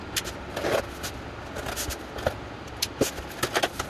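Cardboard shipping box being opened by hand, its flaps pulled open: a string of short scrapes and crackles, busiest near the end.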